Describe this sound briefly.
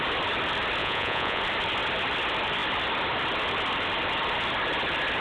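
OT-64 SKOT eight-wheeled armoured personnel carrier on the move along a muddy track, its Tatra V8 diesel running steadily and very loud, heard from on board.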